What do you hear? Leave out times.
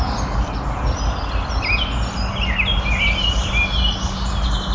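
Wild turkey tom gobbling, over many short songbird chirps.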